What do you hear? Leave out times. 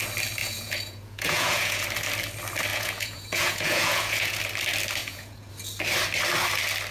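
Crisp fried om podi (fine gram-flour sev) rustling and crackling as it is scooped by hand from a plastic bowl and poured into a glass clip-top jar, in about five separate bursts with short pauses between.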